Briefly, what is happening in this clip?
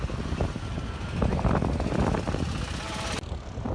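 Road traffic heard from a moving scooter: wind rush on the microphone over engine and traffic noise.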